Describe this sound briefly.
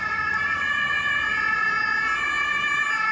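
Several German two-tone emergency-vehicle sirens (Martinshorn) sound at once, each stepping back and forth between two pitches.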